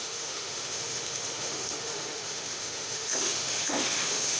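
Cubed pumpkin sizzling in hot oil in a nonstick kadai, a steady frying hiss. Near the end a spatula starts stirring the pieces, scraping against the pan twice.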